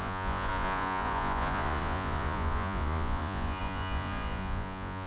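Street traffic: a car driving past, loudest about one and a half seconds in, over a steady low road rumble.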